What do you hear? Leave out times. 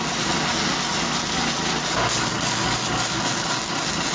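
Electric arc welding on a beveled steel joint.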